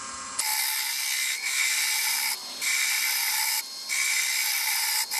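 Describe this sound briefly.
A turning tool cutting a spinning wood spindle on a Nova lathe: a loud, steady, hissing scrape of shavings peeling off, broken by short gaps where the tool lifts.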